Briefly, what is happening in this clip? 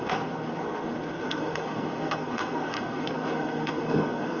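A small screwdriver driving screws into the plastic bottom cover of an HP DV6 laptop: scattered light clicks and ticks as the screws seat.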